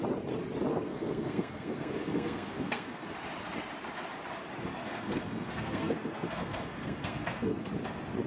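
Budd R32 subway train running along elevated track: a steady rumble of steel wheels on rail, with scattered sharp clacks.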